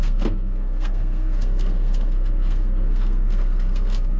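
Excavator's diesel engine idling steadily, with a series of plastic clicks and knocks from a storage compartment lid behind the cab seat being handled, opened and shut.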